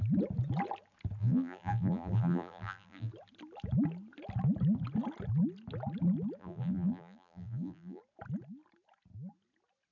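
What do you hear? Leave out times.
Water cooler bottle glugging as air bubbles up into it.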